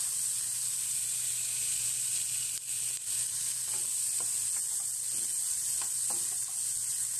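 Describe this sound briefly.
Pieces of meat sizzling steadily in oil in a frying pan, with scattered light clicks and scrapes of a spatula stirring them against the pan.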